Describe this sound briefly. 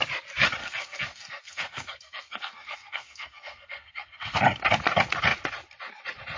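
Dog panting hard and fast while gripping and tugging a toy hung on a rubber bungee from a tree.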